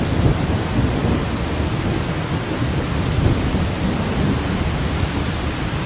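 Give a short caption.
Heavy rain falling steadily.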